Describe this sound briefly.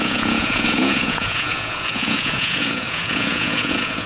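Dirt bike engine running while riding over rough ground, the engine note surging and dropping again and again as the throttle is worked. Heard from a helmet-mounted camera on the rider.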